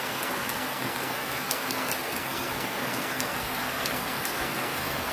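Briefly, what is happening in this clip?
Steady rain falling, with scattered individual drops ticking sharply on a nearby surface.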